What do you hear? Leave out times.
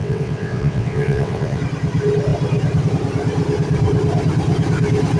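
KAI diesel-electric locomotive approaching at the head of a passenger train, its engine a steady low throb that grows steadily louder as it nears.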